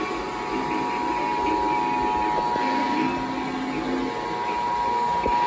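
Emergency Alert System attention signal, the steady two-tone alarm that opens an EAS message, sounding from a television set's speaker and announcing a required monthly test.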